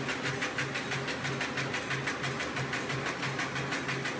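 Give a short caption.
V-bottom paper bag machine running, feeding a kraft paper web off the roll through its rollers, with a fast, even mechanical clatter over a steady pulsing hum.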